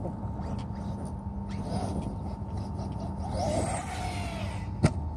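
Arrma Nero electric RC monster truck driving on dirt, its motor whine rising and falling about two-thirds of the way in. A single sharp knock comes near the end.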